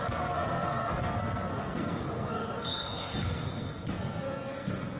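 Basketball bouncing on an indoor court several times at an uneven pace, with short high sneaker squeaks on the floor, in a hall that echoes.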